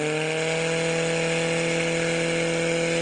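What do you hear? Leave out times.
A portable fire pump's engine running hard and steady.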